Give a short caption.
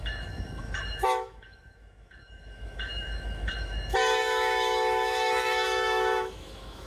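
Diesel freight locomotive's air horn sounding the grade-crossing signal: two blasts, a brief one.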